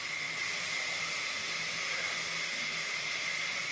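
Steady mechanical hiss with a constant high whine and a faint low hum, unchanging throughout.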